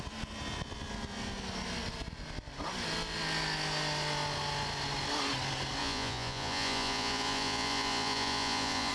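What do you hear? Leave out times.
Triumph Daytona 675's inline three-cylinder engine under hard acceleration through quick upshifts.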